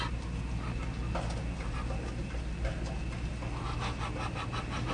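Chickens roosting in a wooden coop: a few faint short clucks and light scratchy shuffling over a steady low hum, with a couple of sharp clicks at the very start.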